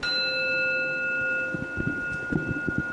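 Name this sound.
bell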